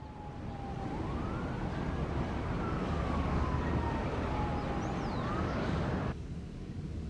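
A distant siren wailing, its tone rising and falling slowly about twice, over a steady background rush that drops off suddenly near the end.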